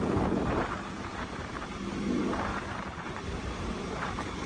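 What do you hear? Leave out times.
Motorcycle engine running while riding, its pitch rising and falling as it revs up and eases off.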